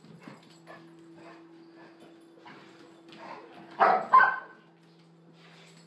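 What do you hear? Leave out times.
Dogs playing.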